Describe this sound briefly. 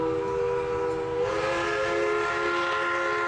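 A train's multi-note chime whistle blows for a level crossing.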